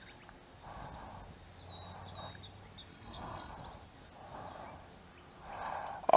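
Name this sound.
breathing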